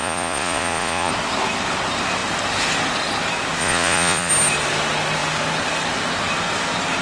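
Street traffic: the steady noise of passing vehicles. About four seconds in there is a brief high squeal, and then a heavy vehicle's engine runs with a low steady drone.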